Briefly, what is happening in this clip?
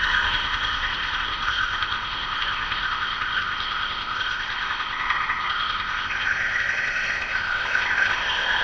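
HO scale Walthers Proto 2000 PA and PB diesel models running, their MRC 1803 sound decoders playing diesel engine sound through small speakers, mixed with the close clatter of the model's wheels on the track.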